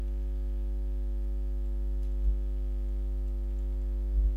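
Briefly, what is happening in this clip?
Steady electrical mains hum, a low buzz with many even overtones.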